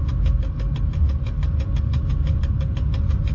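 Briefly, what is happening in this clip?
Electric locomotive cab while shunting slowly through a rail yard.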